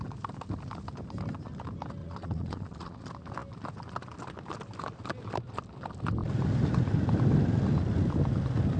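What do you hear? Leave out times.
Hooves of several ridden horses clip-clopping on grass and a dirt path.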